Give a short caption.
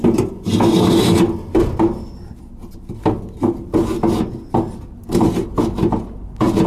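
Handling noise as the metal burner door plate of a Suburban NT-30SP RV furnace, fitted with a new gasket, is worked into place.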